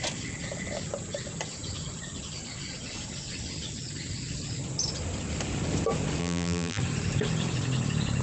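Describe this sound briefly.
Outdoor ambience with bird chirps and insects, with a few light clinks of a stirring stick against metal paint tins.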